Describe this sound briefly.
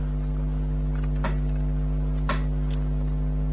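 A steady low electrical-sounding hum.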